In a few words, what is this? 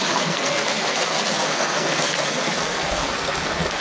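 fountain water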